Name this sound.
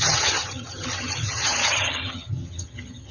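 grass rustling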